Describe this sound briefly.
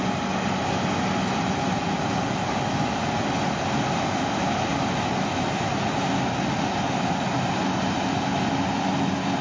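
Massey Ferguson 7274 Cerea combine harvester running steadily under load while cutting and threshing spring barley: its engine and threshing gear give a constant hum at an even pitch.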